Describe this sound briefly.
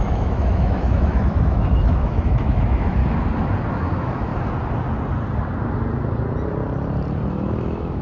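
Steady outdoor rumble of wind and road traffic.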